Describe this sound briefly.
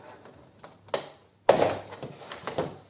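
Plastic retaining clips of a Peugeot 407 door trim panel snapping loose as the panel is prised off the door with a trim lever.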